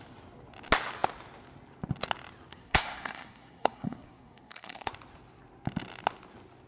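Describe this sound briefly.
Distant aerial fireworks bursting: about a dozen sharp bangs at uneven intervals.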